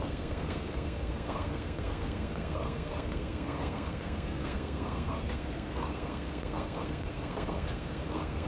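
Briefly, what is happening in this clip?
Pencil scratching on sketchbook paper in runs of short, quick strokes, with an occasional light tap.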